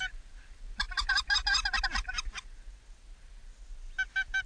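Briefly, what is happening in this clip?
Goose call for white-fronted geese blown in three quick runs of short, high honking notes with clucks, imitating white-fronted geese to draw passing birds in.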